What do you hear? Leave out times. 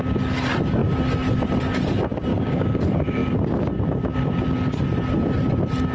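Loud, steady drone of fishing boats' engines and deck machinery running, with a low hum that comes and goes.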